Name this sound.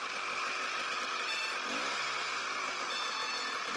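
dirt bike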